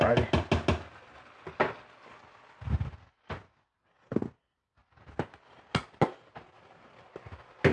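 A spatula scraping and clacking in a skillet as shredded cabbage is tossed, over a faint sizzle. It is busiest about half a second in, then thins to scattered clicks and knocks.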